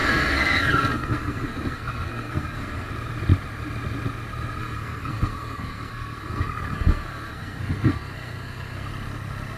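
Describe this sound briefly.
Triumph Street Triple's three-cylinder engine, heard from the bike.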